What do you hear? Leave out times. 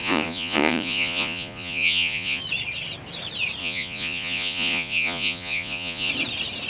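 A flock of young fowl chicks cheeping continuously, many short high-pitched peeps overlapping one another without a break.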